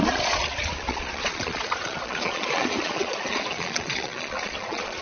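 Shallow lake water gently lapping and trickling around shoreline rocks.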